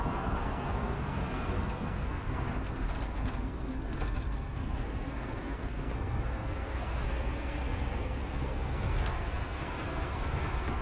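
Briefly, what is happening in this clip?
Steady rumble of riding a rusty bicycle with the camera on board: wind on the microphone and tyres rolling on the cycle path, with a few sharp rattles and clicks and road traffic alongside.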